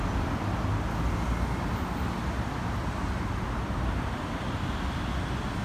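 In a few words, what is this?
road traffic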